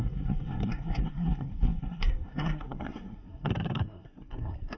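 Wind buffeting the microphone and movement noise, then a short burst of airsoft gun fire, a brief buzzing rattle under half a second long, about three and a half seconds in.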